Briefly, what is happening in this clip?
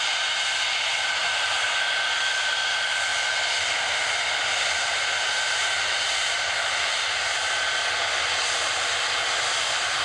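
Saab AJS-37 Viggen's Volvo RM8A afterburning turbofan running at taxi power: a steady, loud jet whine with high tones over the engine noise.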